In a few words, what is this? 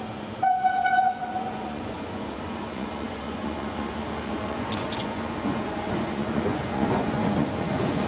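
diesel locomotive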